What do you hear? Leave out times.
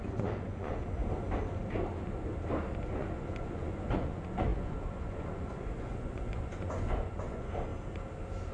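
Cab interior of a former Tokyu 7000-series stainless electric train rolling slowly into a terminal platform: a steady running rumble with wheels clicking over rail joints and points.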